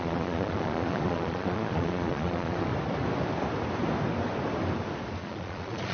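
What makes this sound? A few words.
sea waves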